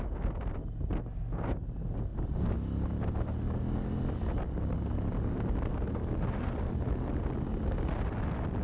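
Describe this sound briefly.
Cruiser motorcycle's V-twin engine pulling on the move under heavy wind buffeting on the microphone.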